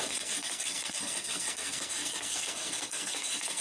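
Twin-cylinder, single-acting, rotary-valve model steam engine running under steam, with light repeated ticks over a steady hiss.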